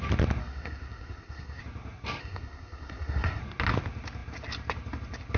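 A football being juggled with the feet on hard ground: a handful of separate, irregular thuds of shoe on ball and footsteps, the loudest about three and a half seconds in.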